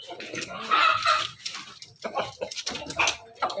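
Pelung–bangkok–ketawa crossbred chickens clucking and calling in a pen, with a louder call about a second in. Near the end a rooster begins to crow.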